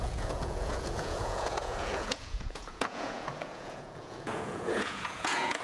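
Skateboard wheels rolling on smooth concrete with a low rumble that drops away about halfway, then a few sharp clacks and scrapes of the board on the concrete.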